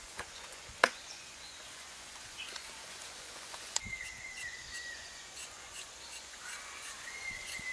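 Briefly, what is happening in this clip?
Birds calling.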